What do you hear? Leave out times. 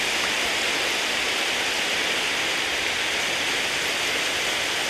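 Steady wash of shallow sea water rippling and lapping at the water's edge.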